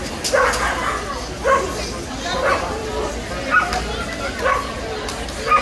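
A dog barking repeatedly, short barks coming about once a second.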